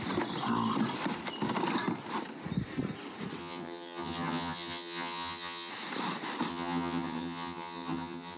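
Rustling and knocking of gear being packed into leather pack boxes, with the odd step of a mule's hooves on pavement.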